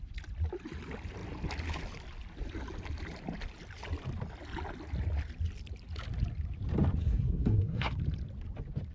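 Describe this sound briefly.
Wind buffeting the microphone over water splashing and sloshing against a small wooden fishing boat at sea, in uneven gusts and slaps with no engine running.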